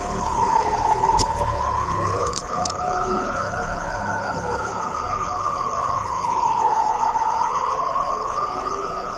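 Air-raid warning siren wailing, its pitch rising and falling slowly, about six seconds to each rise and fall, with crickets chirping steadily underneath.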